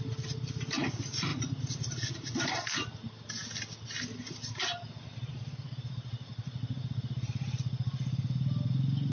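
Biomass gasifier cookstove burning hard with its air supply opened up: a steady low rumbling drone with a fast flutter. Over the first half or so, a run of sharp clacks and knocks as tongs work a burning piece of firewood out of the stove.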